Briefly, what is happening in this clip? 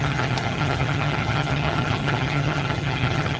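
Chicken frying in hot oil in a pan under a mesh splatter screen: a steady sizzling, with a constant low hum and a thin steady whine underneath.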